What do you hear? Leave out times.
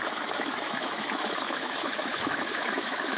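Small creek trickling and splashing over rocks, a steady rush of water.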